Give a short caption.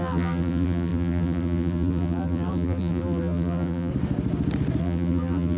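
Racing quad (ATV) engine running steadily on an ice track.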